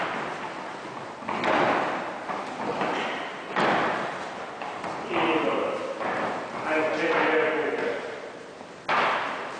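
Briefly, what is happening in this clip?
Repeated thuds of bodies landing on foam interlocking mats as aikido throws are received in breakfalls, about eight or nine at irregular intervals. Voices sound throughout in a large, echoing gym.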